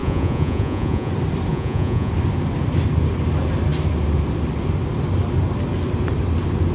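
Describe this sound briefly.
Steady low rumble of a passenger train standing at the platform, its two Alsthom diesel-electric locomotives idling.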